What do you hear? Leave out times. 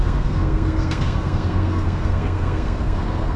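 Downtown street traffic: a steady low rumble of vehicle engines.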